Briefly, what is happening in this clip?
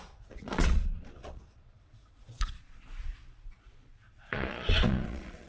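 Handling noises of getting a dog ready to go out: a string of knocks, thumps and rustling from the harness, leash and a hallway door.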